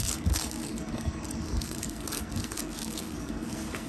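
Plastic shrink-wrap being picked at and peeled off a DVD case, crinkling and crackling, most of it in the first couple of seconds.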